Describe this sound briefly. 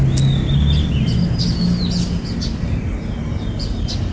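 Small birds chirping again and again over a steady low background noise.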